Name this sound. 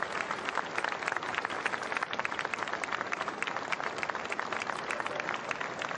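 crowd applause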